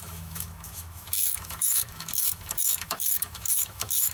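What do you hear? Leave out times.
Socket ratchet wrench clicking in repeated runs of quick clicks as the intake nuts are run down onto their studs on a Honda GX160 engine.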